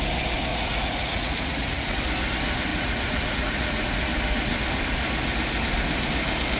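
Small-block Chevy V8 engine idling steadily.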